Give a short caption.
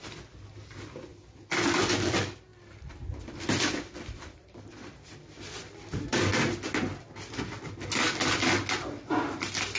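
Packing tape and cardboard of a long shipping box being cut and ripped open by hand, in irregular short tearing bursts with pauses between them.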